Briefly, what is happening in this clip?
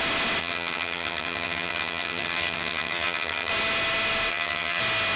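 450-class RC helicopter's electric motor and gear train whining at a steady pitch, heard loud and close from a camera on the helicopter itself. Beneath the whine a lower tone keeps rising and falling as the helicopter is thrown through aerobatic manoeuvres.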